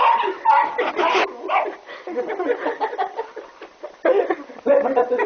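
A dog barking and yipping in short repeated bursts, which thin out for a couple of seconds in the middle and pick up again near the end.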